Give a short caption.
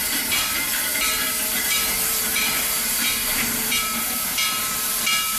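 Steam locomotive working steadily.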